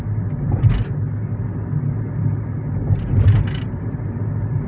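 Car interior while driving: a steady low rumble of engine and tyre noise, with a couple of brief louder noises about a second in and again about three and a half seconds in.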